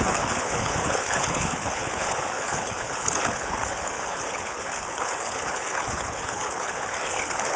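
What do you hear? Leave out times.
Spring lake ice breaking up and moving out: the loose ice crystals shift and grind together in a steady crackle of many small ticks.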